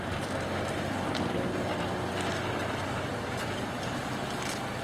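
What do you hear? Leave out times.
Piper Lance II (PA-32RT-300) single-engine piston plane's six-cylinder Lycoming engine and propeller droning steadily at climb power after takeoff, heard from the ground at a distance.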